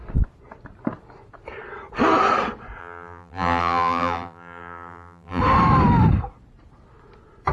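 Three loud, breathy puffs of air from a person, each under a second long and about a second and a half apart, the third the loudest. A short knock comes just before them, near the start.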